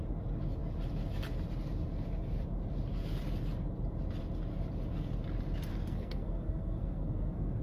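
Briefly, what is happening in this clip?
Steady low hum inside a car's cabin.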